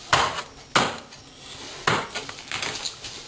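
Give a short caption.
Irregular sharp knocks and bumps of a wooden skirting board being pushed and knocked tight against the wall at a glued corner, about a dozen spread unevenly.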